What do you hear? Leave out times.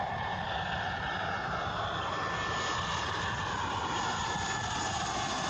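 Airplane engine noise: a steady, loud rushing with a slow whooshing sweep that dips in pitch and climbs back, like a plane passing overhead.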